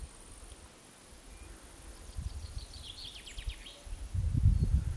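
Gusty wind rumbling on the microphone, growing much stronger in the second half. A short, rapid bird trill of quick high chirps comes about two and a half seconds in, over a faint high insect hiss.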